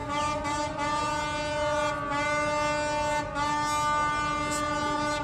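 A ship's horn sounding one long, steady blast of almost six seconds, cutting off just before the end. It is sounded in celebration as the stuck container ship is freed.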